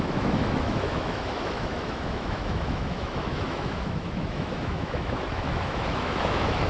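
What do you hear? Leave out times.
Sea waves washing against a rocky shore, a steady surf noise, with wind rumbling on the microphone.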